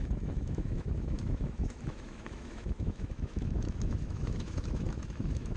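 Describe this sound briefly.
Wind buffeting the microphone while a hardtail mountain bike rolls fast over a rocky dirt trail, its tyres crunching and the frame and parts rattling with many small knocks.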